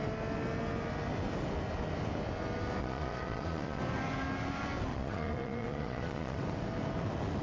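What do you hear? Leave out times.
Sport motorcycle engine pulling hard at highway speed, its pitch climbing slowly as the bike accelerates.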